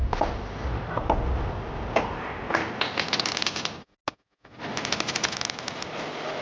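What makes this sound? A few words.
clapping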